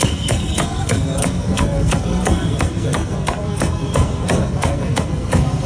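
Steady rhythmic knocking, about three sharp knocks a second, over low street noise.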